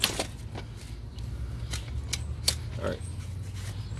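Several sharp clicks and clacks as the frame tubes and fittings of a collapsible InStep bike trailer are snapped together, scattered over the first three seconds.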